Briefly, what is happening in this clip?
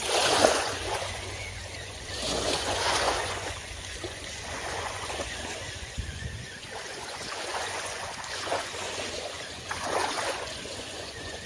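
Small waves washing on a sandy beach in repeated soft swells, with wind rumbling on the microphone.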